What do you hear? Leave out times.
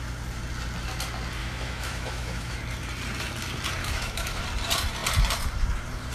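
Small battery-powered Zip Track toy cars running on snap-together plastic track: a steady small-motor whir with scattered clicks and rattles.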